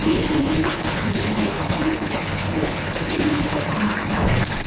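Semolina-and-potato snack pieces deep-frying in hot oil in a kadhai: steady sizzling crackle of bubbling oil. A few light clicks of a slotted skimmer against the pan, the sharpest near the end.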